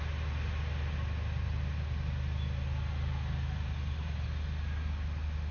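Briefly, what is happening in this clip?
Steady low hum of a running vehicle engine, unchanging throughout.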